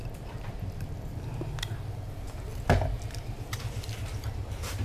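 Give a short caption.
Small handling sounds of a plastic squeeze bottle of ketchup being squeezed over fried food in a foam takeout box, scattered clicks over a steady low hum.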